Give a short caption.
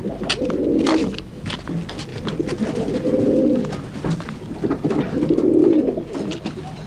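Domestic pigeons cooing in a loft: a series of low, rolling coos.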